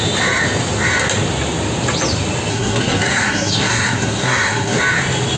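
A crow cawing in two runs of about five caws each, with a pause of nearly two seconds between the runs. A single sharp click comes near the end.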